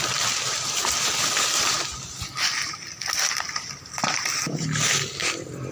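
Leaves and stems rustling as they brush close past the microphone, then irregular crunching and crackling of footsteps on dry leaf litter.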